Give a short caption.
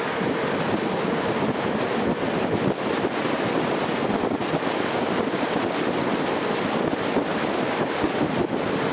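Loud, steady rush of wind over the microphone from riding a mountain bike downhill at high speed.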